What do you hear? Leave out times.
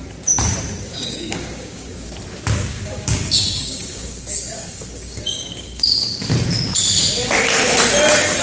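A basketball bouncing on a hardwood gym floor in several separate thuds, with short high sneaker squeaks and voices around it in the gym hall.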